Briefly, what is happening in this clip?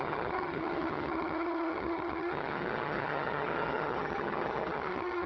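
Brushless motors and propellers of a 250-size FPV racing quadcopter, heard from its onboard camera: a loud whine whose pitch rises and falls with the throttle, with gusts of wind rumble on the microphone.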